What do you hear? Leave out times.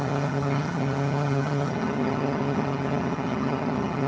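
Train running noise heard from on board a moving passenger train.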